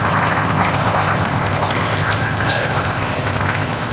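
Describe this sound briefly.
Sindol (banana slices in coconut milk) bubbling at a steady boil in a wok over a wood fire, a dense crackling bubbling.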